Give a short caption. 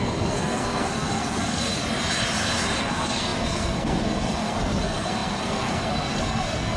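Twin-turbofan business jet (Cessna CitationJet CJ2) rolling out after landing and taxiing.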